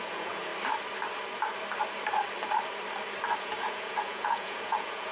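Diced garlic sizzling in hot oil in a nonstick frying pan while a spatula stirs it, knocking and scraping against the pan in repeated light, irregular taps.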